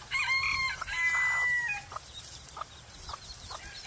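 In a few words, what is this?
chicken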